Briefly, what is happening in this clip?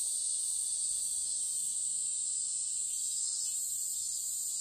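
Loud, steady, high-pitched buzzing of a cicada chorus in summer.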